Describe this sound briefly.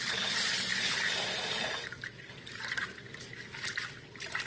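Kitchen tap running into a plastic bowl of rice in a stainless steel sink while a hand swishes the grains to wash them.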